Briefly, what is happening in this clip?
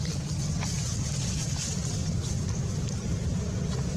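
Steady low wind rumble on the microphone, with scattered faint crackles.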